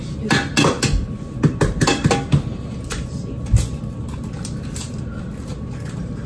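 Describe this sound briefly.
Eggs tapped against the rim of a metal pot to crack them.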